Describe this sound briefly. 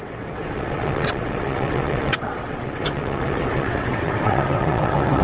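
Ford Econoline van's engine idling, heard from inside the cab, sounding pretty good. About five sharp clicks come from the dashboard heater controls being worked.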